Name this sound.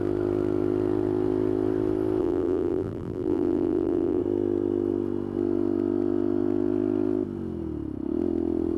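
motorcycle engine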